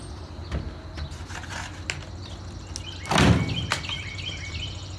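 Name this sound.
cardboard box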